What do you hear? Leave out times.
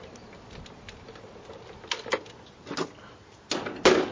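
Hammer blows on the plastic case of an APC backup power unit (UPS) being broken apart for scrap. A few light clicks from hand tools come first.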